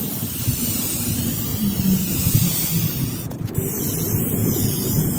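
Aerosol spray can hissing steadily as it sprays a coat of shellac sealer, with a short break about three and a half seconds in.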